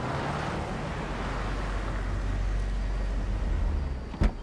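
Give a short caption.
Car pulling up and stopping: tyre and engine noise swells.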